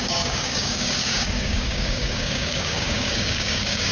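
Marinated chicken pieces sizzling as they fry in hot oil in a pot, with a louder burst of sizzling for about a second near the start.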